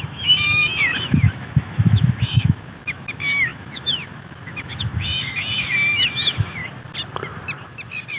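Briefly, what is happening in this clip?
Small birds chirping, many short overlapping calls that rise and fall, faint throughout.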